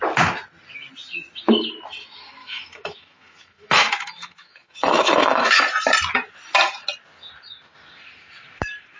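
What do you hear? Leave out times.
Kitchenware being handled.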